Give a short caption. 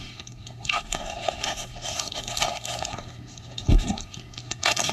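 Clear plastic wrapping crinkling and tearing as hands work it open, with scattered sharp clicks and taps.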